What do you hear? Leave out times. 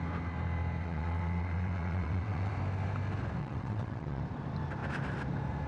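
Motorcycle engine pulling hard uphill in low gear under a steady rush of noise, the bike working under load on a steep climb.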